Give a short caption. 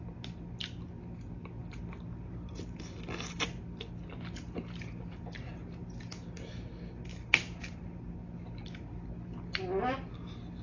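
Close-up eating: chewing with scattered sharp cracks and clicks from the shells of snow crab legs being broken open and eaten.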